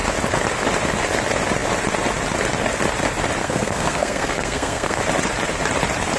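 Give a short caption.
Steady rain falling on a motorhome and its tarpaulin awning, with single drops ticking now and then.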